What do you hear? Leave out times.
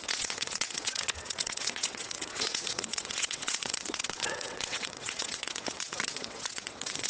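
Campfire of damp wood crackling and snapping as it catches.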